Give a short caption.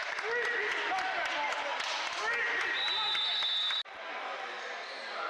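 A basketball game in a gym: a ball bouncing on the court and sneakers squeaking under crowd chatter.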